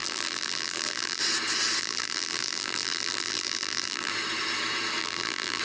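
Small motor-driven grinding wheel running with a steady hum while a steel differential pinion gear is pressed against it, a grinding hiss from the contact: a broken tooth that has been rebuilt by welding is being ground back to shape. The grinding eases about three and a half seconds in as the gear is lifted off the wheel.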